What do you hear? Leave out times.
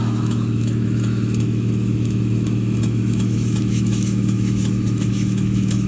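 Heavy farm machinery running steadily: a constant low engine hum under a loud rushing noise.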